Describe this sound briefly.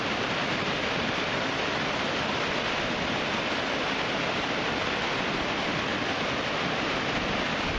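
A desert creek in flash flood: fast, muddy floodwater rushing and churning down a sandstone wash, a steady, unbroken rush of water.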